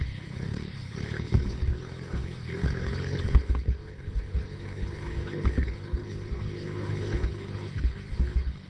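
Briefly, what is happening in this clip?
Small 50cc youth ATV engine running on board at changing revs, its pitch rising and falling as it rides along a bumpy dirt trail. Frequent short knocks and rattles come from the quad jolting over the ground.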